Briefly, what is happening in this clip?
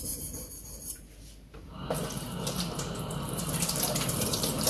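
Takamura Chromax knife blade being stroked back and forth on a wet whetstone, a continuous scraping grind.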